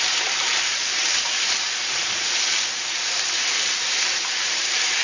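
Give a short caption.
Beef cubes, mushrooms and green peppers sizzling steadily in a hot nonstick frying pan, stirred with a silicone spatula, with a few light taps of the spatula against the pan.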